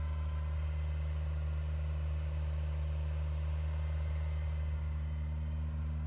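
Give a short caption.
1980 Ferrari 308 GTSi's 2.9-litre V8 idling steadily while it is still warming up after a cold start.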